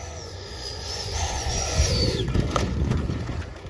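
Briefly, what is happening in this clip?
A radio-controlled model jet rolling out on the runway after landing. Its engine makes a thin, high whine that holds with small steps in pitch.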